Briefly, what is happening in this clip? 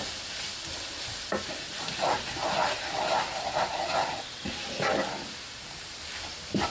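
Green peppers, onions and spice paste sizzling in a deep skillet while being stirred with a wooden spoon, with a steady hiss under irregular knocks and scrapes of the spoon against the pan.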